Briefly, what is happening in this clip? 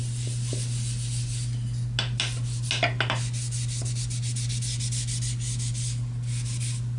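A green pad rubbing walnut wax into a wooden spatula blade: repeated hissy scrubbing strokes over a steady low hum.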